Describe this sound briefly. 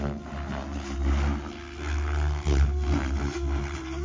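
XLPower Specter NME electric RC helicopter.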